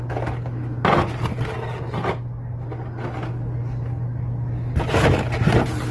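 Blister-carded Hot Wheels cars being handled and pulled out of a cardboard case: a sharp knock about half a second in and a short clatter of plastic and card, then a rustling scrape about four and a half seconds in and a click near the end, over a steady low hum.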